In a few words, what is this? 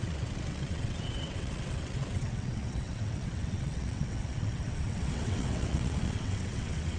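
road traffic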